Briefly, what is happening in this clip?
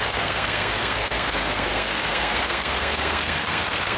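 Steady rain falling on leaves: an even hiss with faint scattered drop ticks.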